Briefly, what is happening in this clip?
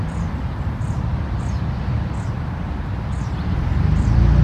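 Backyard ambience.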